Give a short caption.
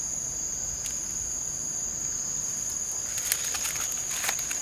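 Steady high-pitched insect drone of rainforest crickets. Scattered knocks of bamboo and wood are being handled.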